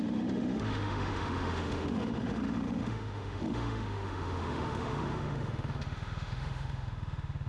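Dirt bike engine running under the rider, held on the throttle for the first three seconds, a brief rev just after, then easing to a low, even beat as the bike slows and rolls along.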